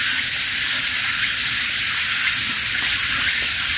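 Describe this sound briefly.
Steady high-pitched outdoor background hiss.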